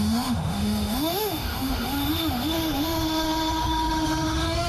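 Radio-controlled model speedboat's motor, its pitch swinging up and down with the throttle for the first few seconds, then settling into a steady whine that climbs slowly as the boat runs at speed.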